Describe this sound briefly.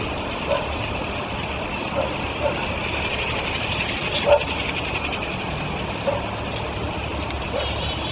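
River water running steadily past the bank as a constant rushing noise. A few short, faint animal calls and brief trills are scattered through it.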